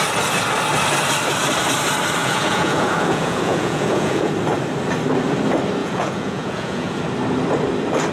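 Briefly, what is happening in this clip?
Steam-hauled heritage passenger train running past, its wheels clicking over the rail joints.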